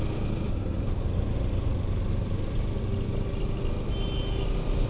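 Kawasaki Ninja 300's parallel-twin engine running steadily at low revs in stop-and-go traffic, a low rumble mixed with the surrounding traffic. A steady hum joins in about three seconds in.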